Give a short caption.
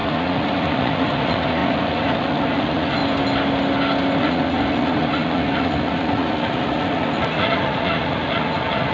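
Wirtgen cold milling machine running steadily as its cutting drum mills off the old surface. A constant diesel engine hum sits over a continuous grinding noise.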